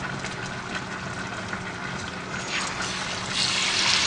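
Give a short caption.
Tautog fillets sizzling as they fry in butter in a stainless steel skillet.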